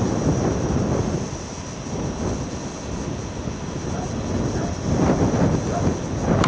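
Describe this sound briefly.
Wind buffeting the microphone in uneven gusts, with a few sharp clicks.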